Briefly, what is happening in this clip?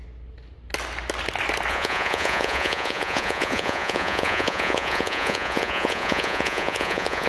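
Audience applauding, a dense patter of many hands clapping.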